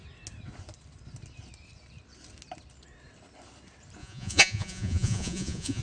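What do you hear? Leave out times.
Pigs making low, scattered sounds as they forage.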